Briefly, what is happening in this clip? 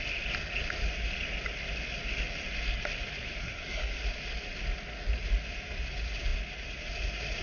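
Dogsled running behind a six-dog team: a steady hiss of the sled and the dogs' feet over snow, with wind rumbling on the microphone.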